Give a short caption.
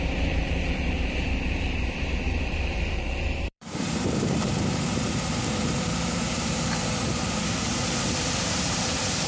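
Heavy diesel engines of a hydraulic excavator and a dump truck running steadily while the excavator loads the truck.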